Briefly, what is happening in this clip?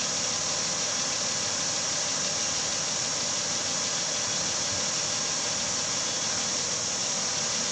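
Diesel engine of a 50-tonne truck-mounted crane running steadily under the suspended load, with a steady high whine over it.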